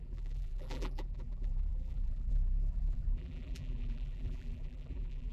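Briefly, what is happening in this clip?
Car interior noise: a steady low rumble of engine and road heard inside the cabin.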